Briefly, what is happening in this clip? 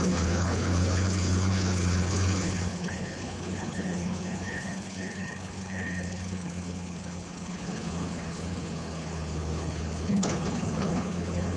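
Komatsu PC210 excavator's six-cylinder diesel engine running steadily while it digs.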